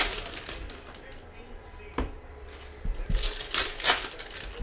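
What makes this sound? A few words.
card pack wrapper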